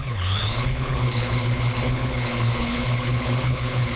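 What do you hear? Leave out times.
Parrot AR.Drone 2.0 quadcopter's four electric motors and propellers whining steadily as it hovers, heard from a camera on the drone itself.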